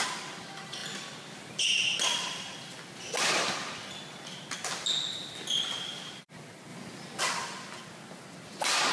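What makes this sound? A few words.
badminton racket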